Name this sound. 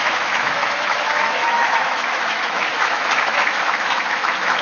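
audience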